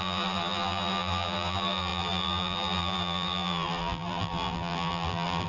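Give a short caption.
Electric motors and propellers of a small camera drone whining steadily, the pitch wavering slightly as the throttle changes.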